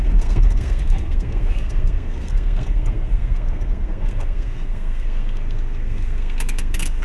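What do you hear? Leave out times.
Vehicle driving on an unsealed gravel road, heard from inside the cabin: a heavy low rumble of engine and tyres with rattling.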